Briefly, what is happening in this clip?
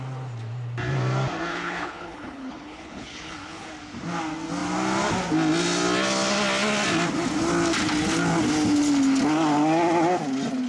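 Rally car engines driven hard in a string of short clips: each engine revs up and drops with gear changes and lifts, its pitch rising and falling. The sound cuts abruptly from one car to the next several times.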